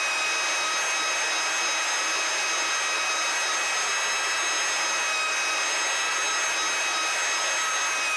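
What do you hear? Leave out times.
Engine and propeller drone of a single-engine light aircraft heard inside the cabin, steady.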